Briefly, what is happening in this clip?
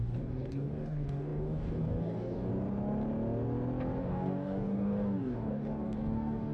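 Infiniti FX35's 3.5-litre VQ35HR V6 heard from inside the cabin while accelerating.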